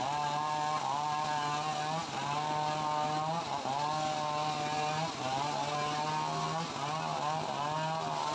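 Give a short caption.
Homemade engine-driven circular sawmill ripping a teak log lengthwise.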